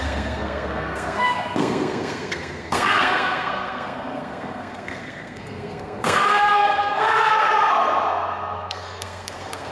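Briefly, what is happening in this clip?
Badminton doubles rally in an indoor hall: sharp racket strikes on the shuttlecock and shoes thudding on the court, ringing in the hall.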